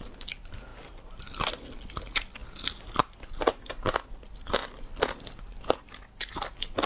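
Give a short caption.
Close-miked chewing of fried chicken bones and cartilage: a dense, irregular run of sharp, crisp crunches between softer chewing sounds.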